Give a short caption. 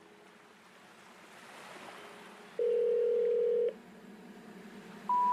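Telephone signalling tones.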